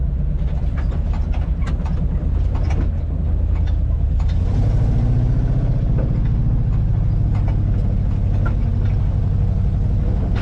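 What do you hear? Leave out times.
A 4x4 trail wrecker's engine running steadily while the truck creeps along a rutted, muddy trail, heard from inside the cab.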